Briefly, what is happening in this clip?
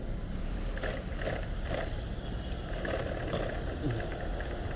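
Road traffic heard from a motorcycle in slow, jammed traffic.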